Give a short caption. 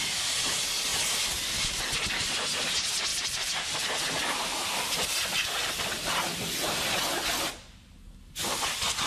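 Pressure washer spraying water onto a steel bulldozer equalizer bar, a steady loud hiss.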